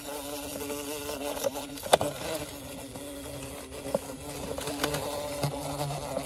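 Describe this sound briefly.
Carpenter bees buzzing inside a plastic container: a steady buzz that wavers a little in pitch.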